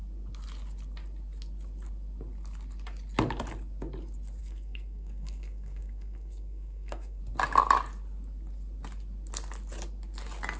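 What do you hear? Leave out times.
Clear green slime with foam beads being kneaded and stretched by hand.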